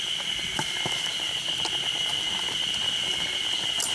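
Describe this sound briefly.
Occasional sharp clicks and taps, from wood crackling in a small firebox stove and chopsticks stirring egg in a metal mess tin, over a steady high drone of insects.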